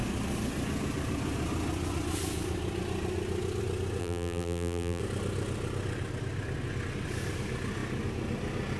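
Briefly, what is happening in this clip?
KAI CC 206 diesel-electric locomotive's engine running under the train as it moves along the platform.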